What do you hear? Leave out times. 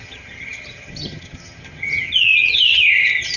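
Caged all-black songbird singing.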